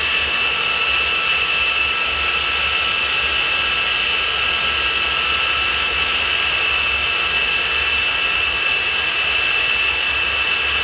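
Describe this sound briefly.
Jet trainer's turbofan engine (L-39 Albatros) whining steadily at low power while taxiing in and stopping.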